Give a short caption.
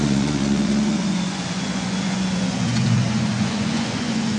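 Nissan GT-R R35's twin-turbo 3.8-litre V6 running at low revs as the car reverses out and creeps past.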